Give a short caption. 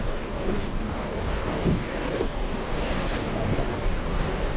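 Rough surf breaking and rushing, with wind buffeting the microphone, and a boat's outboard engine running faintly underneath.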